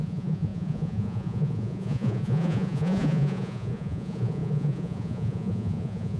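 Modified engine in a show pickup's open engine bay, idling steadily and blipped twice near the middle, its pitch rising and falling back each time.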